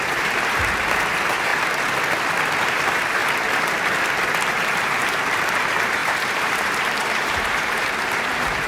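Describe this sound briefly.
Large concert-hall audience applauding.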